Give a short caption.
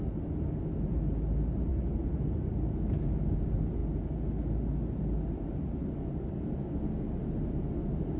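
Inside a moving double-decker bus: the steady low rumble of the engine and road noise.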